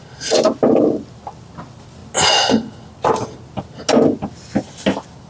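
A few light, scattered knocks and clicks as a Subaru Sambar carburetor is worked by hand onto the intake manifold over its stacked gaskets, with a breathy sigh about two and a half seconds in.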